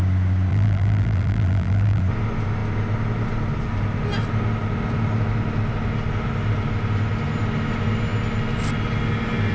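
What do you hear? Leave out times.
John Deere tractor engine running steadily, heard from inside the cab.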